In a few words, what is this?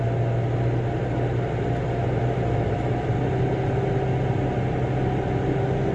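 vehicle engine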